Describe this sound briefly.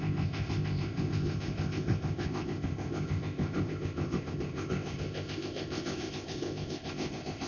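A moving train heard from on board: a steady rumble of the cars rolling over the rails.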